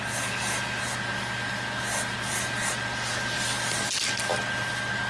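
Pencil sketching on sketchbook paper: faint, repeated scratchy strokes over a steady low hum and a thin high whine, with a sharp tap about four seconds in.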